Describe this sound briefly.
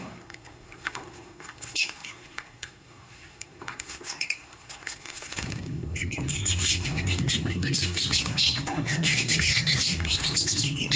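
Caged lovebirds calling.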